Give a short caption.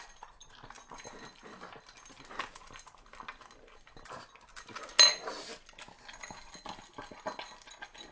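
A pug eating dry kibble from a ceramic bowl: irregular crunching and snuffling.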